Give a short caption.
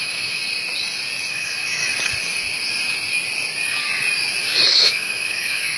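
Insects chirring steadily in several high, even tones.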